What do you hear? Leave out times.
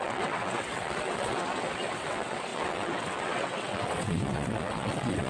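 Heavy rain pouring onto a paved road, a dense steady hiss.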